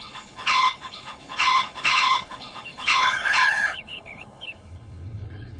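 Free-range chickens calling: several loud, harsh calls in the first four seconds, the last one the longest, followed by a few softer chirps.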